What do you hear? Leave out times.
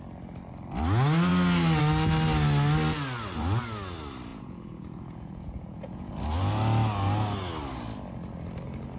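Two-stroke chainsaw revving to full throttle in several bursts, its pitch wavering as the chain cuts through dead hackberry wood, and falling back to a low idle between cuts.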